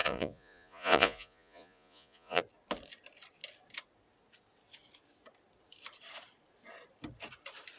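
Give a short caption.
Irregular small clicks, taps and scrapes of gloved hands and tweezers working the Wi-Fi antenna wires and their connectors on a PS5's metal shield plate.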